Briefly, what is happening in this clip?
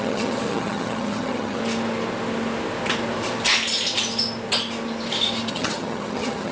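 A steady low machine hum.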